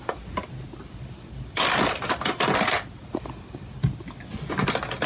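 Handling noise of makeup and a handheld phone: two bursts of quick clicks and rustles, about one and a half seconds in and again near the end.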